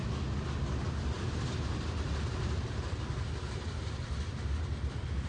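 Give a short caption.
Boxcars of a long freight train rolling past close by: steel wheels running on the rails in a steady, even noise.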